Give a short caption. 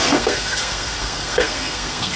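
Scattered sharp clicks and rubbing, scraping noises close to the microphone.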